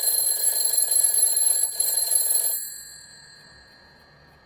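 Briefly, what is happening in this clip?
Vintage Diamond wind-up alarm clock going off.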